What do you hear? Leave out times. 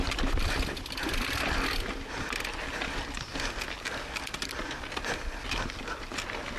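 Mountain bike rolling over a rocky dirt trail: tyres crunching on dirt and rock, with frequent clicks, knocks and rattles from the bike.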